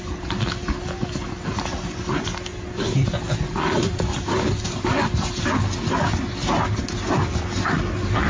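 An animal calling over and over, about twice a second, starting about three seconds in, over a steady low hum.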